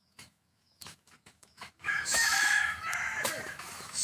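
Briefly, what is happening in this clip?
Machete chopping into the husk of a young green coconut (buko).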